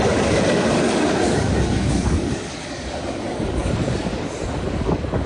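Freight cars of a passing train rolling by, steel wheels rumbling on the rails. The noise drops about two and a half seconds in as the end of the train passes. After that comes a quick run of sharp clicks from wheels crossing rail joints.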